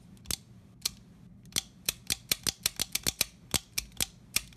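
Action of a Smith & Wesson pre-Model 10 .38 Special revolver being worked by hand: about twenty sharp metallic clicks, closer together in the middle, as the hammer is cocked and the cylinder turns and locks. The action is smooth, like a new gun.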